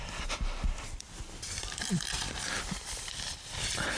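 Nylon tent flysheet rustling and crinkling as it is handled, with a few sharper crackles about halfway through.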